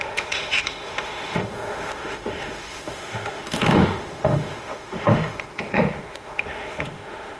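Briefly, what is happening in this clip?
Scattered wooden knocks and clicks as wooden cam clamps are set and a plank is worked into place against a carvel-planked boat hull.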